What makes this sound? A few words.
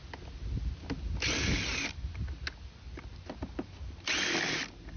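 cordless drill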